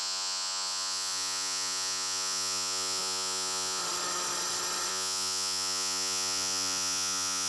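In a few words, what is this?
angle grinder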